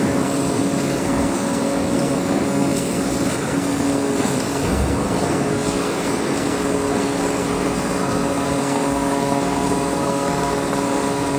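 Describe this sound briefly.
Large forging press and its hydraulic machinery running during hot forging of a steel dish head: a steady machine hum with a few held tones that shift slowly, over a constant hiss.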